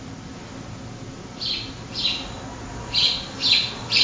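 Four short, high bird-like chirps, each dropping in pitch, coming in two pairs, the first about one and a half seconds in and the second about three seconds in. They are faint, and they come from the soundtrack of the video being screened.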